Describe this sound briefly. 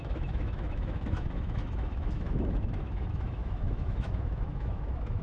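Steady low rumble of a vehicle engine running, heard from on board while riding along a dirt lane, with a few light clicks.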